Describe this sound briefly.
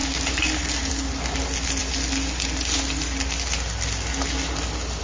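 Batter fritter frying faintly in shallow oil in a small cast-iron skillet, with a soft crackle that dies away as the oil cools with the burner off.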